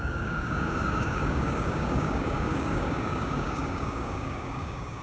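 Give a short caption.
A passing vehicle.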